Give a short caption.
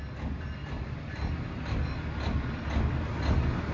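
A big diesel semi-truck approaches, its engine rumble growing steadily louder.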